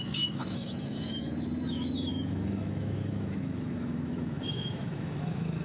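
Road traffic: motor vehicle engines running close by, their pitch slowly rising and falling. A thin high whistle-like tone sounds for about two seconds near the start.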